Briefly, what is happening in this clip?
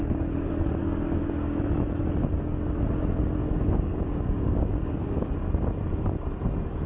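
Road traffic with vehicle engines running and wind buffeting the microphone: a steady low rumble.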